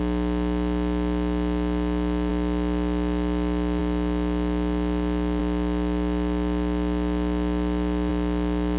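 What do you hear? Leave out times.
Steady electrical mains hum: a low buzz made of many evenly spaced overtones, with no change in pitch or level.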